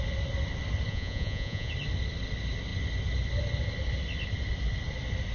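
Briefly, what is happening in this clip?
Steady outdoor ambience: a low rumble under a steady high-pitched drone.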